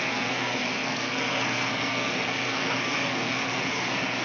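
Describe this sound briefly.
Tractor-driven paddy thresher running steadily under load, its engine, threshing drum and blower fan making a continuous mechanical din as threshed rice grain streams out of the outlet chute.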